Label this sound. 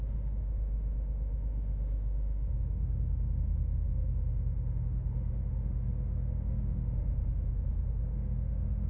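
engine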